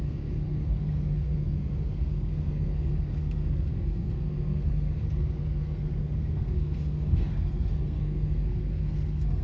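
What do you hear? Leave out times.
Airbus A320 cabin noise on the ground after landing: the engines run low with a steady hum over the rumble of the wheels on the runway.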